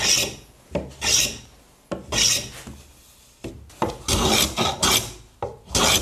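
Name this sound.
hand sanding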